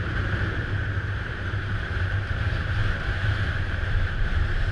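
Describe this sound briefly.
Wind rushing over a helmet-mounted action camera and skis hissing over packed snow at speed.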